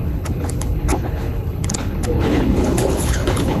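Pages of a book being turned by hand: faint rustles and light ticks over a low steady background hum.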